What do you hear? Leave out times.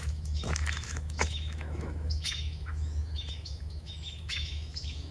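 Small birds chirping faintly in the trees.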